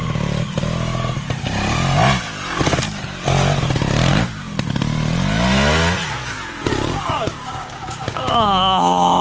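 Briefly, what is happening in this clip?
Trials motorcycle engine running as it is ridden through a woodland section, the revs rising and falling in repeated short blips.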